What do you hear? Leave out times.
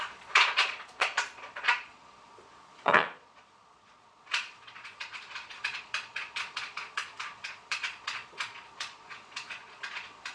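Small plastic and metal clicks and knocks from handling a Baumr-AG SX25 top-handle chainsaw while its bar nuts and side cover are worked loose with a scrench.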